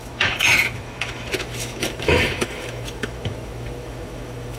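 Metal spoon clinking against a spice jar and plate as dried thyme is scooped out, with a few sharp clinks in the first second. About two seconds in comes a duller knock with a few light ticks after it.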